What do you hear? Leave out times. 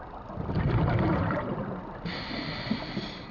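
Scuba regulator breathing, heard underwater through a GoPro dive housing.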